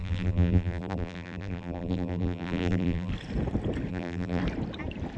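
Wind buffeting the microphone in uneven gusts, over water washing and sloshing in the shallows.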